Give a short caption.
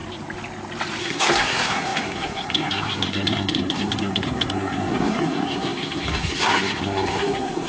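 Water sloshing and trickling around a bamboo plunge basket worked by hand in shallow muddy water.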